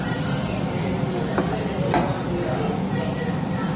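Butter sizzling as it melts over low heat in a frying pan, stirred with a wooden spatula, with three light knocks of the spatula against the pan, the sharpest about two seconds in.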